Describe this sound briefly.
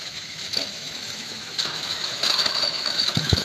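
Battery-powered toy train motors whirring as the engines strain along plastic track, with several clicks and clattering knocks as engines tip over and drop off the track.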